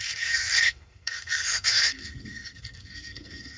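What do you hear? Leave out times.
A steel knife blade being sharpened.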